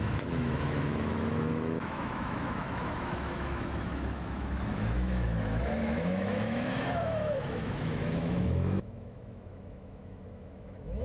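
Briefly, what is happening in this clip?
Supercar and modified car engines accelerating hard and revving, one car after another, each note climbing with the revs and dropping away as the car passes.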